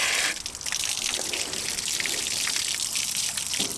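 Water from a garden hose being flushed through a removed RV water heater tank to clean out sediment, gushing out of the tank's opening and splashing onto concrete. The rush of water changes about half a second in, then keeps on steadily.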